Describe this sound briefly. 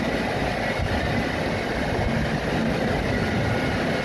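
Hand-held hair dryer blow-drying wet hair: a steady blowing noise with a faint high whine from its motor.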